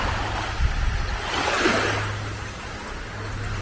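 Small waves lapping and washing onto a shelly sand beach, the wash swelling about two seconds in, over a low wind rumble on the microphone that fades.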